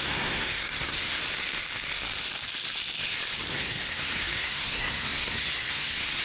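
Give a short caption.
Thick ribeye steak sizzling steadily in a frying pan over a campfire, with the fire crackling.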